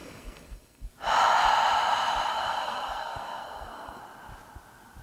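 A woman's long, audible releasing breath out. It starts about a second in and slowly fades away over about four seconds.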